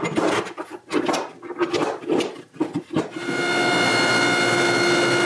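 Cut pieces of steel billet clink and knock against each other and the steel bench as they are stacked by hand. About three and a half seconds in, a steady droning hum with several held pitches sets in.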